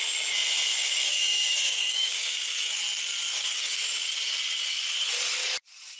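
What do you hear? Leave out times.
Angle grinder with an abrasive disc grinding a small piece of scrap iron clamped in a vise.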